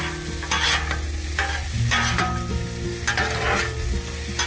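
Metal spatulas scraping across a hot steel Blackstone griddle and turning diced potatoes, about half a dozen scrapes over the steady sizzle of the potatoes frying in oil and butter.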